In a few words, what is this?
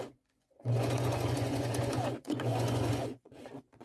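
sewing machine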